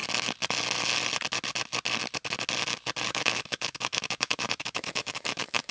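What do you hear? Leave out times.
High-current electric arc in molten rock salt, crackling and sputtering loudly over a steady low hum.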